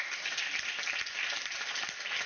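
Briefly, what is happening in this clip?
Audience applauding.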